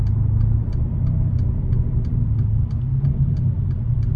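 Mercedes-Benz SL550's twin-turbo 4.7-litre V8 running steadily at light load through its exhaust with cutouts, heard from inside the car. A light regular ticking, about four a second, comes from the turn-signal indicator.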